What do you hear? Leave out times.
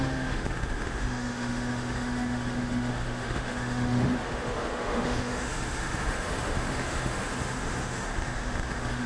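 RC model airplane's motor and propeller running at a steady pitch, with wind rushing over the onboard camera's microphone.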